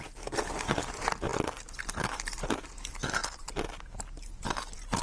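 Frozen ice coated in matcha powder crunching, in short sharp crunches a few times a second, as it is chewed and broken up with a metal spoon.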